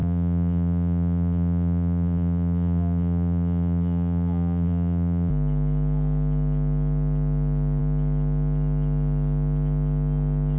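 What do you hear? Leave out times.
Loud, steady electrical hum: a buzzing drone made of many even tones that never changes, drowning out everything else in the recording.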